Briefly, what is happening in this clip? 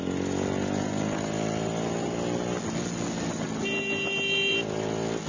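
Motorcycle engine running under way.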